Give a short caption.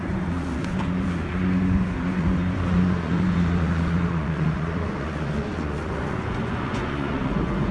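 Steady low hum of a car engine running nearby, over road traffic noise.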